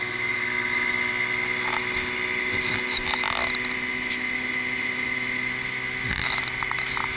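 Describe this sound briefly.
Outboard motor pushing a small aluminium open boat along at speed: a steady engine drone with water rushing past the hull.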